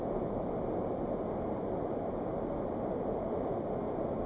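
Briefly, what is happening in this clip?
A waterfall pouring down a rock chute into a pool, a steady rush of water.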